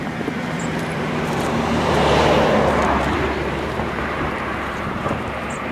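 A road vehicle passing by: its noise swells to a peak about two seconds in and then fades away.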